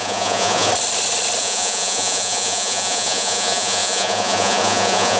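Bench belt sander running with a steady motor hum, grinding a bevel onto a steel hook cut from an old handsaw blade. The steel on the belt adds a higher rasping grind from about half a second in until about three and a half seconds in, while the motor keeps running.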